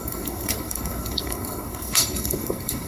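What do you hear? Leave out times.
Small split-wood campfire crackling.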